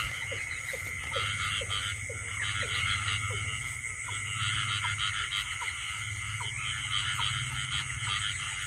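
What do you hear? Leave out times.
Chorus of many frogs calling at night, a dense run of repeated croaks over a steady high trilling.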